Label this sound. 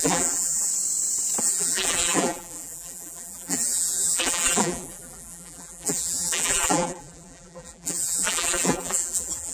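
staple gun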